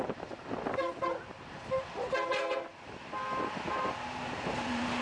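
BNSF ES44DC's Nathan K5LLA five-chime air horn, which the uploader calls messed up, sounding a series of blasts of uneven length. Then a steady low drone of the locomotives' diesel engines working up the grade as they pass.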